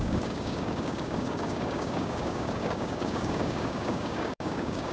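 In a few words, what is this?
rain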